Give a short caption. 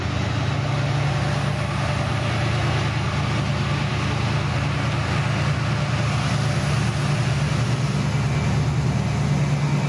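Class 68 diesel-electric locomotive hauling passenger coaches.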